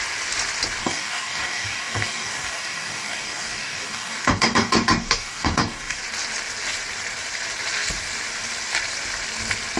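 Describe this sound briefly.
Sliced potatoes sizzling steadily in hot oil in a frying pan.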